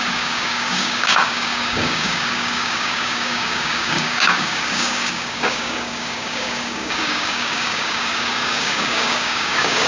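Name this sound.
mouse click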